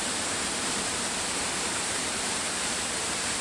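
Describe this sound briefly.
Waterfall cascading over rock ledges into a pool: a steady, even rush of falling water, bright and hissy, that does not change.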